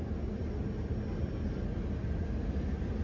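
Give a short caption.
Cabin of a KAMAZ-6282 electric bus: a steady low rumble.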